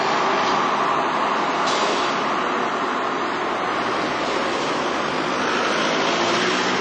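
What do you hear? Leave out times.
Diesel bus engines running as buses move off and pass along a street, with general traffic noise.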